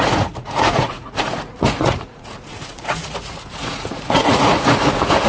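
Rustling and crinkling of packaging as items are packed back into a cardboard box. There are a few sharp knocks about a half and one and a half seconds in, and denser crinkling near the end.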